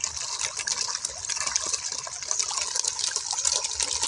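Pond water splashing as a crowd of koi jostle at the surface: a steady wash of many small, quick splashes.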